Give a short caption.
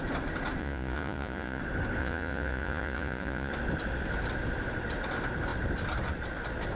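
Land Rover Defender TD5 90's five-cylinder turbodiesel running steadily as the vehicle drives off-road.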